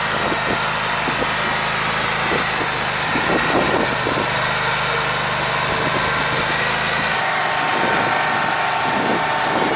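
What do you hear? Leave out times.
Engine of a 115 Platypus tracked mobile home mover running steadily, its pitch shifting a couple of times.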